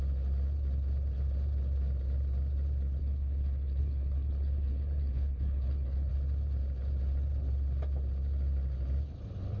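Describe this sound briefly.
Drag car's engine, heard from a hood-mounted camera.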